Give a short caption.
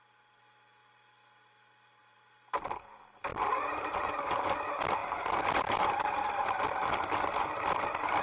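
A faint steady hum.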